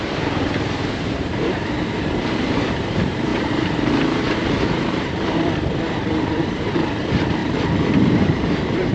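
Bajaj Pulsar 220F motorcycle riding along a rough dirt track, its single-cylinder engine running steadily with road noise from the tyres.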